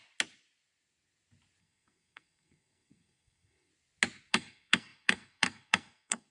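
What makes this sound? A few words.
hammer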